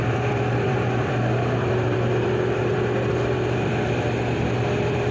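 Floating crane's machinery running at a steady drone, with a low hum and a faint steady whine above it.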